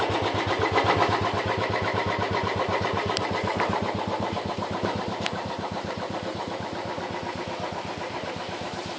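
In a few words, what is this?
engine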